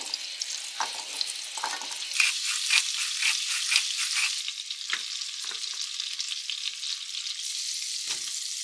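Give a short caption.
Food sizzling in a hot frying pan while it is stirred, the utensil tapping and scraping against the pan.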